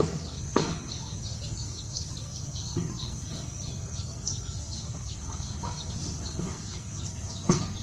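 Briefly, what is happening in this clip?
Small birds chirping over a steady low hum.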